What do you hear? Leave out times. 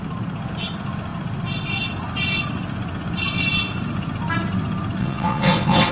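Tata BS6 truck's engine idling steadily, with several short, higher-pitched sounds over it.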